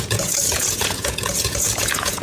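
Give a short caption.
Wire balloon whisk beating a thin, liquid batter in a stainless steel bowl: a fast, irregular run of clicks and wet swishes as the wires hit the bowl.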